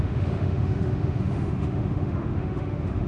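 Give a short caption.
A small vehicle's engine running at a low, even speed as the vehicle rolls slowly along, giving a constant low hum.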